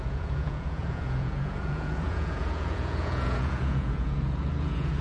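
A motor vehicle engine running steadily close by, a deep rumble over street traffic noise.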